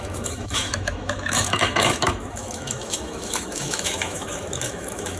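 Clear plastic packaging crinkling and crackling as a coiled plastic hose is unwrapped and handled, with a cluster of sharp crackles about two seconds in and scattered light clicks after.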